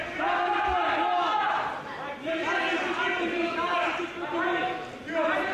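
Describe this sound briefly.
Men's voices speaking, with no other distinct sound standing out.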